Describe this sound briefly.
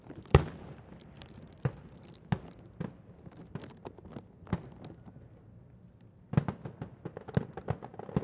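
Fireworks display: aerial shells bursting with sharp bangs.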